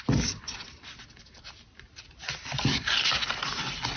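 Paper pages of a paperback tarot guidebook being turned and flipped by hand: a soft thump of the book being handled just after the start, then a longer rustle of pages riffling about two and a half seconds in.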